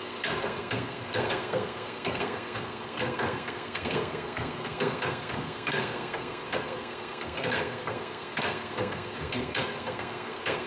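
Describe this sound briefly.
HHO (oxyhydrogen) torch flame heating a soldered copper pipe joint until the old solder melts and drips, so the joint can be broken loose.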